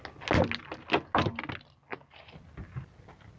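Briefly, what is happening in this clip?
A car tyre rolling over and crushing things on asphalt, heard as crackles and sharp cracks in two runs.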